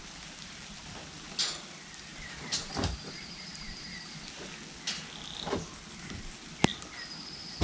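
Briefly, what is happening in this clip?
Scattered sharp taps and knocks, with birds calling.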